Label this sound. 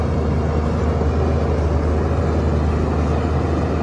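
bulldozer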